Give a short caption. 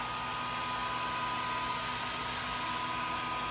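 Swiitol 18-watt diode laser engraver running a burn job: a steady hiss from its cooling fan and air assist, with a steady high whine over it.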